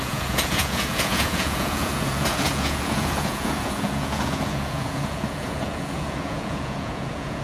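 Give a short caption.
A passing train.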